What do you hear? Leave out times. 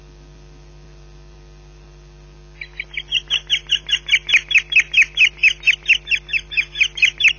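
Osprey alarm calling at the nest: a rapid, insistent string of sharp, high calls against an intruder.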